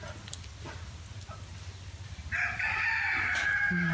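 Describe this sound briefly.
A rooster crowing.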